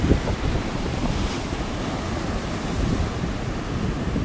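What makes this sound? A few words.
ocean surf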